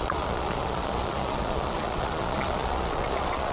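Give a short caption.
A few faint crackles and rustles of dry fallen leaves as a common wood pigeon forages through leaf litter, over a steady low background hiss.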